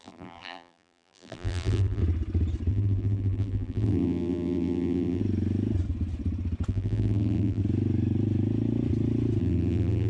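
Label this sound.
pit bike engine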